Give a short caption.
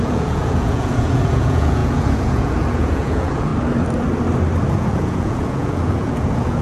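A paint spray gun hissing in two bursts of spraying.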